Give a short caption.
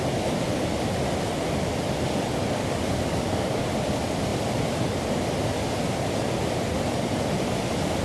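Waterfall: a loud, steady rush of falling water, deep and even, with no change throughout.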